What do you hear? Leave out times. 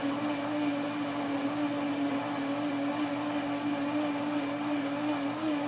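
Countertop blender motor running at a steady speed, blending jackfruit pulp, milk and crushed ice into a punch.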